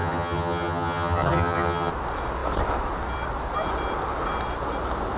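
Garrett Ace 250 metal detector giving a series of short, faint beeps as its coil is swept over a freshly dug hole, signalling a metal target in the soil. Two sharp knocks, about one and a half and two and a half seconds in, are the loudest sounds.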